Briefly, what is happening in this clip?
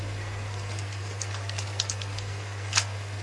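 Scattered short crackles and ticks of a clear plastic bag being handled as fingers squeeze a squishy toy inside it, over a steady low hum.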